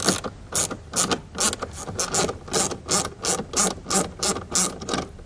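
Ratchet wrench with an 8 mm socket on an extension clicking in quick repeated strokes, about three a second, as a bolt is backed out. The clicking stops shortly before the end.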